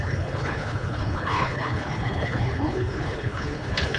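Chickens clucking and a rooster crowing, mixed with people's voices.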